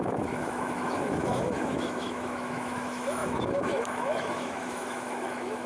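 Steady low drone, as of a distant aircraft engine, with three short louder bursts of noise about a second and a half to two seconds apart.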